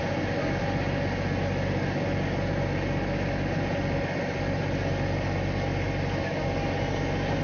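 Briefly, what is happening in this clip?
Miniature ride-on train's engine running steadily with a constant low hum as the train moves along the track.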